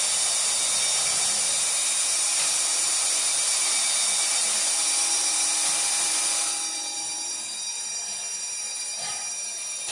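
Electric drill spinning a drain-snake cable fed into a clogged bathroom-sink drain pipe. The motor runs at a steady high speed with a high whine, and gets a little quieter about six and a half seconds in.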